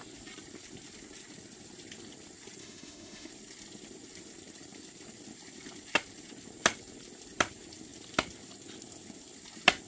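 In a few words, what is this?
hand tool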